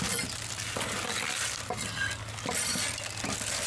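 Gloved hands handling wet pieces of boiled beef tripe and intestine on a plastic tray: a soft rustling with several light knocks.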